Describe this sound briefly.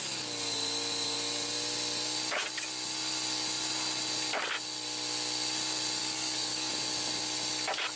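Wood-Mizer LT-40 portable band sawmill running, its engine humming steadily while the blade saws through a white oak cant with a steady hiss.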